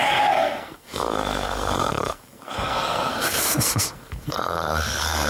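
A man snoring loudly and theatrically: a string of rasping, drawn-out snores about a second long each, the last one longer, made by an actor playing someone asleep.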